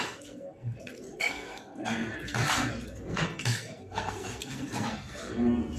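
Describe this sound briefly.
A metal spoon clinking and scraping against a metal plate during a meal, in a string of irregular short clinks.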